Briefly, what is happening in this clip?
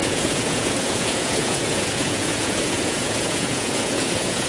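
Steady rush of flowing stream water, an even hiss with no distinct events.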